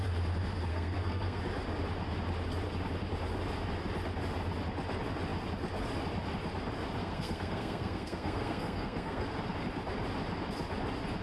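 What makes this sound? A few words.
diesel train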